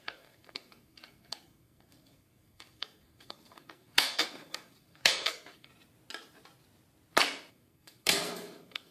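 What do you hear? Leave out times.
Plastic armor trim being cut: an irregular series of sharp cracks and short scrapes as a blade runs along the plastic and the scored edge pieces are snapped off.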